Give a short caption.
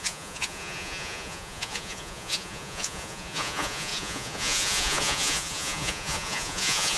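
Handling noise: a few sharp clicks over a faint hiss.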